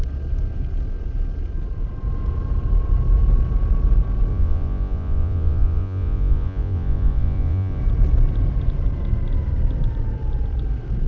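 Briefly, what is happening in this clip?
Lada Niva Bronto driving over a rough dirt track, heard from inside the cabin.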